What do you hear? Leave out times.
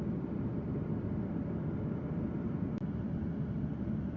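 Steady cabin roar of a Boeing 737-800 in flight: engine and airflow noise heard from inside the cabin, a low, even rumble that does not change.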